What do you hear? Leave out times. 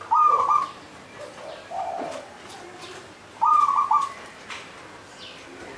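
Local Javanese zebra dove (perkutut lokal) cooing.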